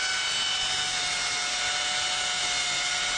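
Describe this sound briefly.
Two corded electric drills, an IBELL ID13-75 650 W hammer impact drill and an IBELL ED06-91 400 W drill, running together at full speed as 6 mm bits bore into a red clay brick.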